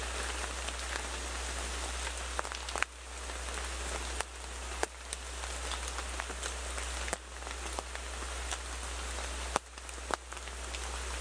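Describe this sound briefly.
Rain drumming steadily on a photo blind.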